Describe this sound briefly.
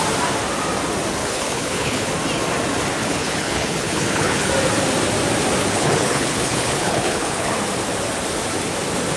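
The Rain Oculus indoor waterfall: water from the acrylic skylight bowl falling two storeys and splashing into the pool below, a steady rushing sound.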